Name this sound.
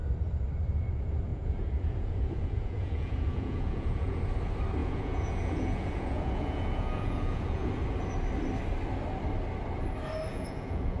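rumble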